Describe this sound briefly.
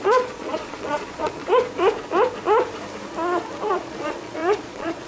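Newborn puppies, a day old, squeaking and whimpering in a quick run of short, rising-and-falling calls.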